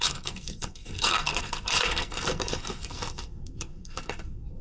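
Foil wrapper of a 2020 Score Football trading card pack being torn open and crinkled, with the loudest rips about a second and a half and two seconds in, then lighter crackling.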